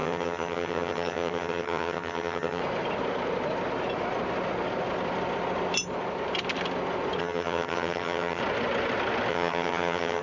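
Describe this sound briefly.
Heavy diesel engine idling steadily.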